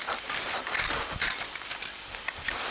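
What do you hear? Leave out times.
Shotgun shots at close range overloading a head-mounted camera's microphone.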